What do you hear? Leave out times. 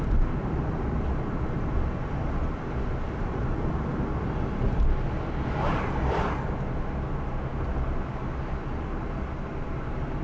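Steady road noise from a car being driven.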